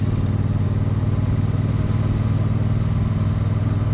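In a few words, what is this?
vehicle engine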